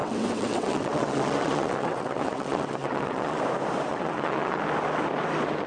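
Jet ski engine running steadily at speed, with wind buffeting the microphone and the rush of water spray.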